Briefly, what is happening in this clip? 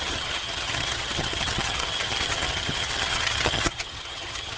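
Steady heavy rain falling on a tarp shelter and the surrounding ground.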